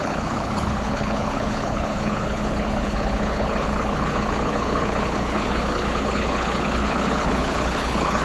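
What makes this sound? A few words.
truck engine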